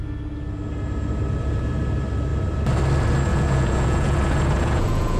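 Helicopter in flight, heard from inside the cabin: rotor and engine noise with a steady high whine. It jumps suddenly louder about two and a half seconds in.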